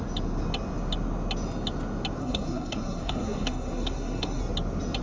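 A car's turn-signal indicator clicking at an even pace, about three clicks a second, while the car idles at a light, signalling a left turn. Under the clicks is a low, steady engine and cabin hum.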